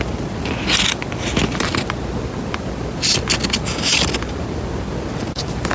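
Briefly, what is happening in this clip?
Pages of a small pad of thick patterned scrapbooking paper being turned by hand: crisp rustling and flicking snaps of the cardstock, in about four bursts, one per page turn.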